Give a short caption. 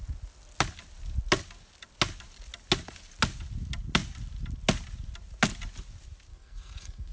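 Axe chopping wood.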